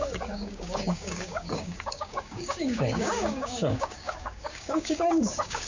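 Chickens clucking in short calls.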